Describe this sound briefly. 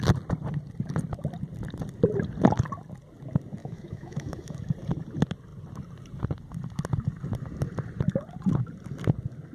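Sea water heard through an underwater camera.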